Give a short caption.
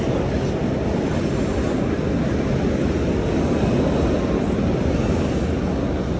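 Electric tram running alongside the platform: a steady, heavy rumble.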